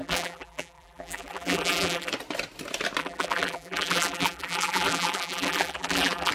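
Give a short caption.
Glossy olive plastic pouch of a Taiwanese Type B field ration being torn open and crinkled in the hands.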